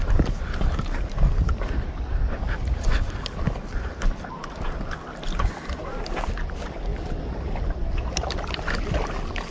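Irregular clicks and rattles of a spinning reel being handled and cranked while playing a hooked carp, over a steady low rumble of wind on the microphone.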